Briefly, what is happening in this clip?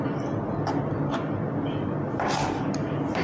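Kitchen knife slicing raw chicken breast on a plastic cutting board: irregular light taps and knocks as the blade goes through the meat and meets the board.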